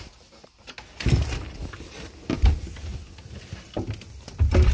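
A door pulled open by hand, then a few dull thumps and knocks with light rustling in a small room.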